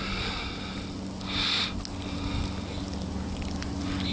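A motor engine running steadily with a low hum, getting louder toward the end. A short sniff comes about one and a half seconds in.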